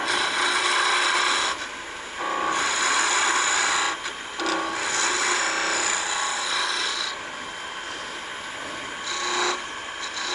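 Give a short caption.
Skew chisel making repeated peeling cuts into a spindle spinning on a wood lathe.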